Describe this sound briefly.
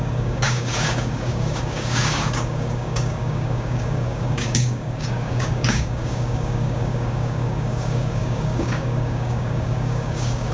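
Scattered knocks, bumps and short scrapes as a bathtub is pushed and settled down into a mortar bed, over a steady low hum.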